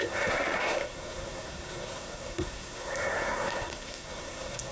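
Thick tomato pasta sauce glugging out of an upturned glass jar into a slow cooker, in two short soft bouts. There is a single knock about halfway through.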